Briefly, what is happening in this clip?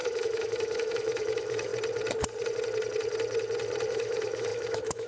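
Model hit-and-miss engine running on a vapor carburetor, firing in sharp, irregular pops over a steady hum.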